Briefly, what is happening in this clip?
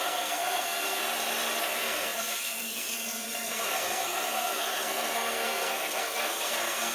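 Electric motors of a home-built gyroscopic inertial thruster running, a steady mechanical whir with several hums and whines.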